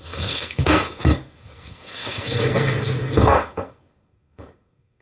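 Close handling noise: rustling and shuffling with a few sharp knocks, as books and objects are moved about next to the microphone, stopping about three and a half seconds in.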